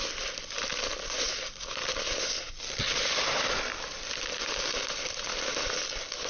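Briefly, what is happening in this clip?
Hands crushing and crumbling packed blocks of reformed baking soda, cornstarch and gym chalk: a continuous dry crunching and crackling of powder, swelling louder several times as fresh lumps are squeezed.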